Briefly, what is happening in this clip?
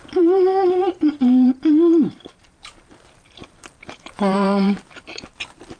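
A person eating boiled shrimp: biting and chewing with many small wet clicks.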